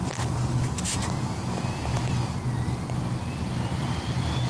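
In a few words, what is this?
hum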